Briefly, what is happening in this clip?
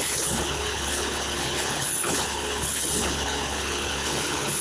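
Multi-lane vertical sachet packing machine running in a regular cycle.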